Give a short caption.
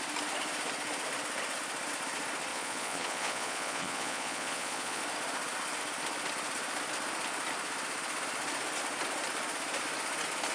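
Miniature railway train running along the track, heard from one of its carriages.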